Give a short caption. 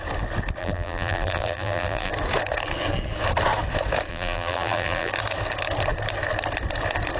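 Mountain bike riding fast down a dirt forest trail: tyres rolling over the dirt and the bike rattling and clattering over bumps and roots, over a steady low rumble of wind on the microphone.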